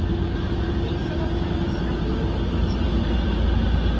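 Hiroshima Electric Railway streetcar rolling past close by: a steady rumble of its wheels on the rails, with a low hum that fades about halfway through as it moves away.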